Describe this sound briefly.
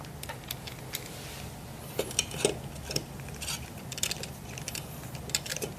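Hand screwdriver driving and seating screws in a coffee grinder's metal base.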